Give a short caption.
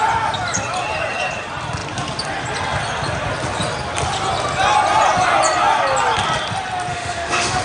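Volleyballs being struck and hitting the court during play, with players' shouts and crowd voices throughout.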